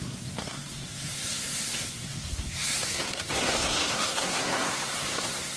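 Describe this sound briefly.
Dry grass thatch panels rustling and crackling as they are handled and carried.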